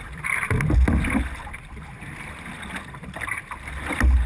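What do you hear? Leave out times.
C1 sprint canoe paddled at race pace.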